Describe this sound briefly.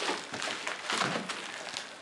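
Bubble wrap and plastic packaging being pulled off and crumpled by hand around a cardboard box, with irregular crinkling and crackling and sharp little snaps.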